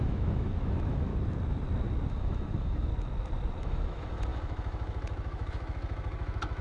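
Motorcycle slowing under braking: wind and road noise fade over the first half, leaving the engine's even low pulsing as the bike rolls slowly toward the road edge.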